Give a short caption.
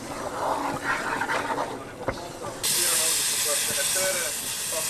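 Flour-and-oil roux sizzling in a frying pan while it is stirred with a wooden spoon.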